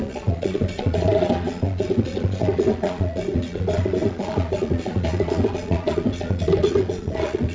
Parc de la Villette, Avenue Jean Jaurès, Paris, France - Parc de la Villette 2
recorded w/ Zoom H4n